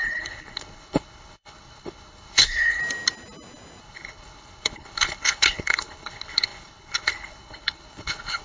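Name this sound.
air rifle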